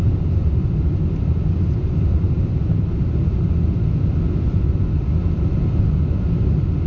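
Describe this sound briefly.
Boeing 747-400 cabin noise during the climb after takeoff: a steady low rumble of the four turbofan engines and the airflow over the fuselage, heard from a window seat over the wing, with a faint steady whine above it.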